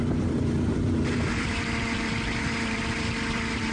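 Motorboat engine running at speed, with water rushing in the wake. About a second in, the sound changes abruptly to a steady engine note at a fixed pitch with more water hiss.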